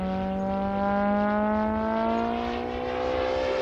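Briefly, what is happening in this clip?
Kolm 310 cc four-cylinder inline four-stroke engine of a large model aircraft in flight, running at high power. The engine pitch climbs slowly as the plane comes round.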